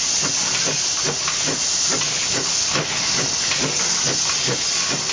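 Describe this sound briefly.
Steam locomotive NM25 hissing steam as it moves slowly.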